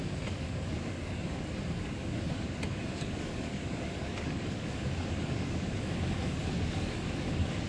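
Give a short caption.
Steady low engine and road rumble of a camper van driving on a wet road, heard from inside the cab.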